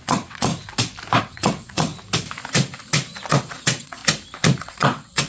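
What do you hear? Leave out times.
Steady chopping with a blade.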